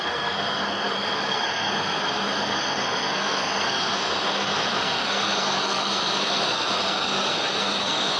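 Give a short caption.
JR West W7 series Shinkansen train pulling in to stop at a station platform: a steady rushing of wheels and air that grows a little louder as it approaches, with a thin high whine above it.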